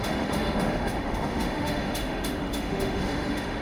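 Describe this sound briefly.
Freight cars of a mixed freight train rolling steadily through a grade crossing, wheels rumbling on the rails. Over it the crossing's Safetran mechanical bell rings in fast, even strokes.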